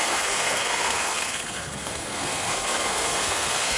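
Telemark skis sliding and carving over groomed snow at speed, a steady scraping rush mixed with wind on the camera microphone, easing briefly about halfway through.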